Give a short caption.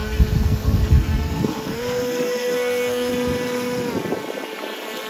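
Radio-controlled model boat's motor whining steadily.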